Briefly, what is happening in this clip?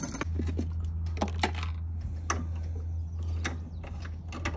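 Metal hand tools and parts clinking and clicking in quick, irregular strikes.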